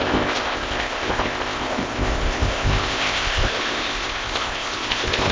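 Sea waves washing at the shore, with wind rumbling on the microphone.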